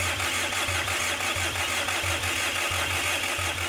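Starter motor cranking a 2008 Kia Sorento's 2.5-litre four-cylinder turbodiesel without it firing: a steady whirr with an uneven chug of compression strokes. This is priming oil and fuel through a long-stored replacement engine. By ear, the mechanic judges one cylinder slightly short of compression, from hydraulic lash adjusters not yet pumped up.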